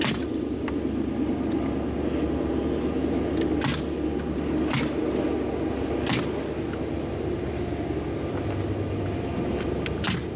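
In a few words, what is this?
nail gun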